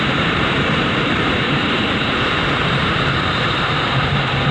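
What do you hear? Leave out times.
Steady, loud rushing noise of flight high above the ground.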